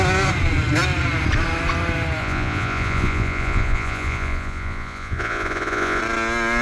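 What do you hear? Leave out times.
Honda CR85 two-stroke single-cylinder engine revving up and falling back again and again as the bike is ridden around a dirt track, heard from the rider's helmet.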